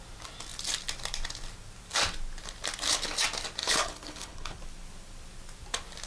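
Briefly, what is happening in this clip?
Foil trading-card pack wrappers being torn open and crinkled by hand: a series of short, sharp rips and crinkles at irregular intervals.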